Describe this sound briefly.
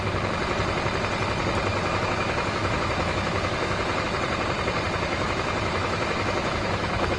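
Motorcycle engine running at low speed as the bike rolls along in a group of other motorcycles, over a steady rush of road and wind noise.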